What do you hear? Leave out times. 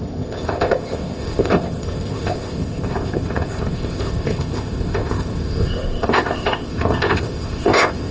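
Footsteps and scattered knocks and clatter of people walking out of a stopped train and stepping down onto the track, over a low rumble.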